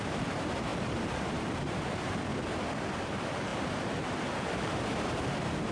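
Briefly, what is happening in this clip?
Loud, steady roar of Khone Phapheng Falls on the Mekong: wide cascades and rapids of churning water pouring over rock ledges.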